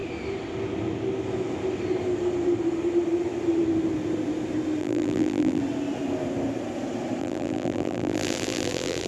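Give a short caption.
Tokyu 1000 series electric train running into an underground station and past the camera, growing louder.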